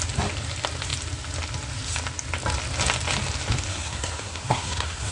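A spatula stirring rice and fish in a non-stick pan, with scattered soft scrapes and taps, over a faint steady sizzle of the rice cooking on low heat.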